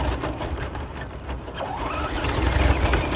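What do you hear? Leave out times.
Radio-controlled car's motor whining in two spells.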